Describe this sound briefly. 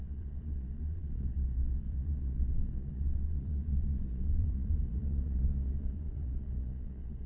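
Car driving along a road, heard from inside the cabin: a steady low rumble of tyres and engine that swells a little now and then.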